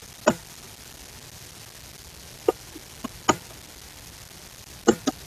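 Computer mouse clicking: about seven short, sharp clicks spaced irregularly, with quiet room tone between.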